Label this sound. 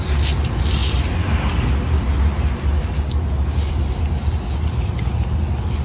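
pump sprayer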